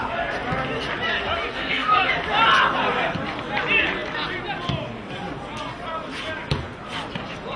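Players' shouts and spectators' chatter around a football pitch, with a few dull thumps of the ball being kicked, the sharpest about six and a half seconds in.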